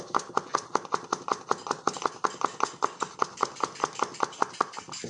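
A plastic funnel tapped quickly and evenly against the mouth of a glass bottle, about five light knocks a second, shaking powder down through it; the taps weaken near the end.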